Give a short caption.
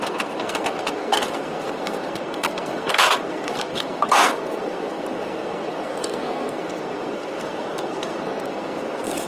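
Metal tins and cooking gear clattering as they are unpacked.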